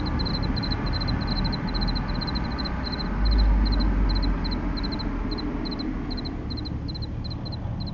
Olomouc, Czech Republic - Railway station crickets
At the crossing in front of the railway station, waiting for the connection
5 September 2012, 23:56